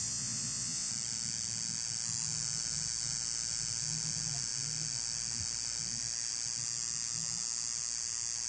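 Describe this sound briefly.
Grass cicada (Mogannia hebes) singing.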